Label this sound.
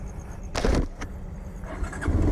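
motorcycle engine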